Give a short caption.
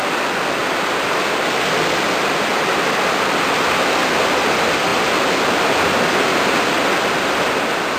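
Small sea waves breaking and washing against a rock breakwater and beach: a steady surf wash that swells a little at times.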